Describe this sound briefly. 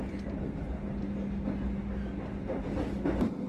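Passenger train running at speed, heard from inside the coach: a steady rumble of wheels on rail under a steady hum, with occasional clicks and knocks over the rail joints.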